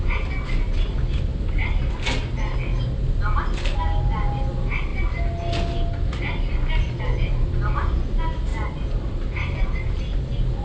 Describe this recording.
In a staircase leading down to the subway. The sound of the moving staircases and a repeated signal plus automatic voice. international city scapes - topographic field recordings and social ambiences